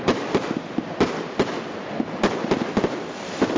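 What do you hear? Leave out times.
Aerial fireworks firing shot after shot.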